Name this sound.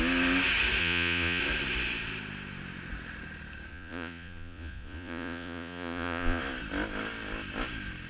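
motorcycle engine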